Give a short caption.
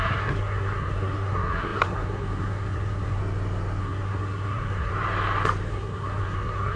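Hydro-jetting drain cleaner running steadily, a constant pump hum under the hiss of the high-pressure water jet as the jetting hose is pushed into a blocked floor-trap drain line, where it is hard to get through. A few sharp knocks, the last two the loudest.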